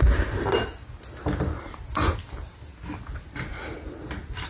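A few sharp clicks and knocks of hands handling a STIHL chainsaw's housing and caps while checking it for fuel; the sharpest click comes about two seconds in. The engine is not running.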